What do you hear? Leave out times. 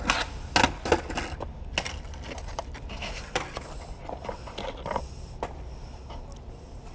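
Skateboard clattering and slapping on asphalt as a skater bails.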